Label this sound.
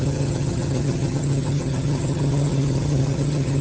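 motorcycle engine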